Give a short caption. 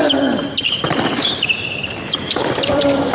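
Tennis rally on a hard court: several sharp racquet strikes on the ball, a player grunting with a falling pitch as he hits, and sneakers squeaking as the players run.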